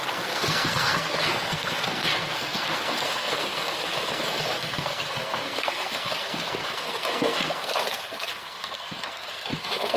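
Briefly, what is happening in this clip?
Fish thrashing in a hauled-in net, making a dense, continuous splashing of water broken by sharp slaps.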